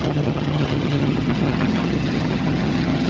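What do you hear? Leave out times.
Harley-Davidson Iron 883 Sportster's air-cooled 883 cc V-twin running through Vance & Hines aftermarket pipes, held steady at cruising speed.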